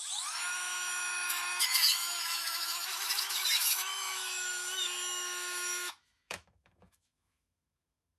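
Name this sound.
rotary tool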